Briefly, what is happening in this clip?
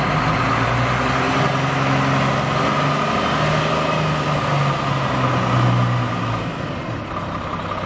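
Cummins M11 10.8 L inline-six turbo diesel of a 1999 Volvo VNL semi truck running.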